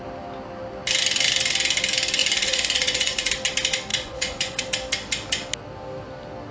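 Bicycle freewheel ratchet clicking as the cranks are spun: a fast buzz of pawl clicks that slows into separate ticks and dies out.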